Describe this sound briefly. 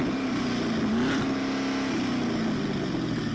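The Holden Commodore SS V Redline Ute's 6.2-litre LS3 V8 exhaust is blipped repeatedly from idle.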